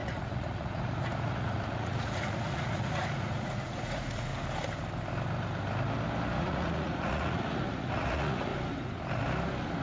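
Heavy diesel engines running steadily, from a stuck 5-ton Nissan Diesel dump truck and a Komatsu D31P bulldozer working behind it. A low drone continues throughout, with a rougher, noisier layer that swells several times, more often in the second half.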